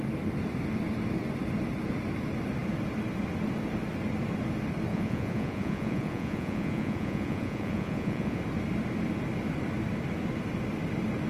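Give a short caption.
Steady cabin noise of a Boeing 737's jet engines and rushing airflow, heard from a window seat on descent, an even low drone with a faint hum on top.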